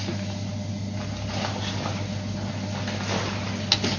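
Small clicks of a watchmaker's tools and fingers handling a watch movement in its metal movement holder, with one sharper click near the end, over a steady low hum.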